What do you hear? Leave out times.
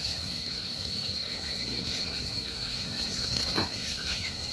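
An insect calling in one steady, unbroken high-pitched buzz.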